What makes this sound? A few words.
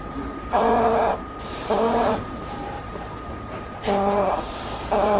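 animal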